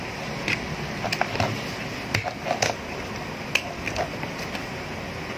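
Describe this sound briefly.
Irregular clicks and light knocks of plastic parts and small tools being handled as a multi-panel LED bulb is taken apart.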